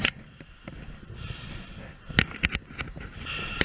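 A scattered series of sharp knocks and clicks over a faint background: handling noise on a helmet-mounted camera being jostled and turned.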